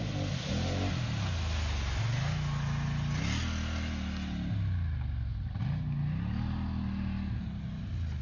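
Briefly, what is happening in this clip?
Snorkeled mud ATV engine revved up and down over and over.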